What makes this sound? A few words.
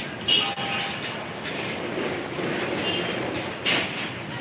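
handling noise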